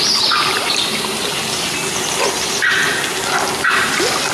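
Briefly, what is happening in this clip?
Heron chicks calling from the nest.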